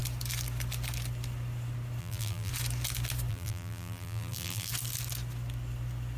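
Clear plastic bags crinkling as they are handled and shuffled, in short spells, busiest around two and a half and four and a half seconds in, over a steady low hum.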